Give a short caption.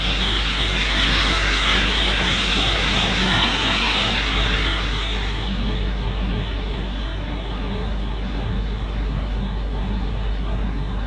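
Royal Scot class steam locomotive 46100 letting off steam.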